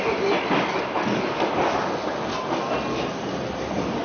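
DR1A diesel multiple unit running, heard from inside the carriage: the steady rumble of the moving train with occasional clicks of the wheels on the rails.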